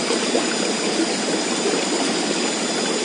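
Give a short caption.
Steady rushing and babbling of fast-flowing water in a shallow irrigation channel.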